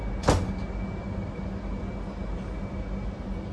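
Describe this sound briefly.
Steady low rumble of a passenger train coach rolling slowly, heard from inside the coach corridor.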